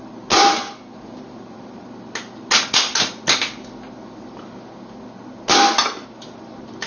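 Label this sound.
air rifle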